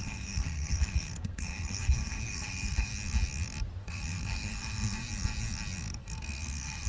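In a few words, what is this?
fishing reel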